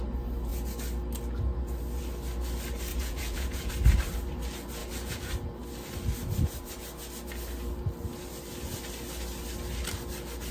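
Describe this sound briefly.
Hands scrubbing shampoo through long wet hair: a steady rubbing, over a low background hum.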